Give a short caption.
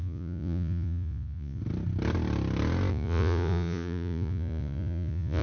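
Kawasaki KLX dirt bike's single-cylinder four-stroke engine revving up and down under load as it climbs a rocky trail, with stones clattering and scraping under the tyres.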